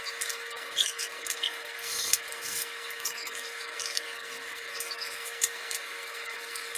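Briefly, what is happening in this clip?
Scattered clicks and short high squeaks of hinge hardware and screws being handled and driven into a wooden cabinet door with a small cordless screwdriver.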